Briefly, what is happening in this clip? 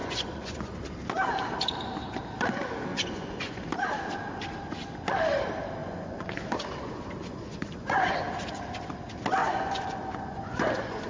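Long tennis rally.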